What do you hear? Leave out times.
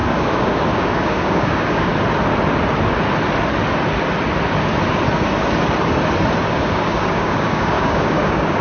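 Small ocean waves breaking just offshore and washing up over wet sand at the water's edge: a steady rushing surf noise.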